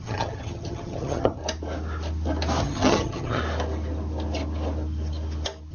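Soft rubbing and rustling of a felt sheet coated with contact adhesive, slid and pressed by hand into a metal tool box drawer, with a few small clicks. A steady low hum runs underneath.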